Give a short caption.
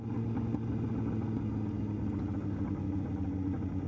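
Yamaha XJ6 inline-four motorcycle engine heard from the rider's seat while riding at low town speed.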